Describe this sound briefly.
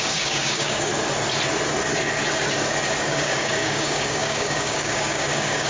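Bathroom sink tap running steadily, the water splashing over hair and into the basin as hair is washed under it.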